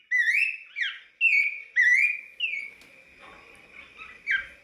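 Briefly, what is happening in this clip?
Pelanduk semak (Horsfield's babbler) singing persistently.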